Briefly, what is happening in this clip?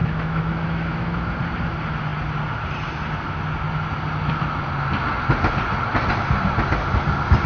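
Low rumble of a vehicle passing in the distance.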